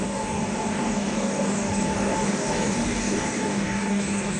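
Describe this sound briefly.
Electric freight locomotive passing close by.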